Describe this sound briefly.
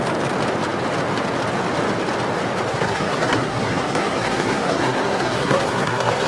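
River rapids of white water rushing, a loud steady noise with no break.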